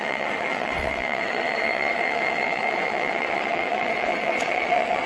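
O scale model train with Santa Fe diesel locomotives running along the layout track: a steady rolling noise of motors and wheels on the rails.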